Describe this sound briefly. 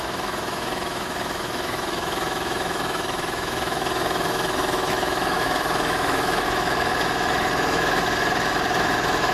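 Meiji electric piston air compressor running steadily and pumping up its tank.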